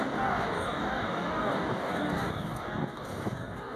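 Steady background noise of an industrial construction site, an even rumble and hiss as from distant engines and machinery, easing somewhat about two and a half seconds in.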